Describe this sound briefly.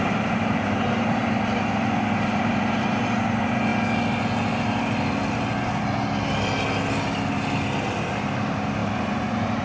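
Self-propelled windrower's diesel engine running steadily as it cuts guinea grass, slowly growing quieter as it moves away.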